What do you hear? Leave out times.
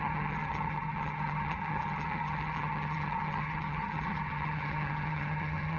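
Mazda MX-5 cup racer's four-cylinder engine heard from inside the open cockpit, running hard at high revs at racing speed.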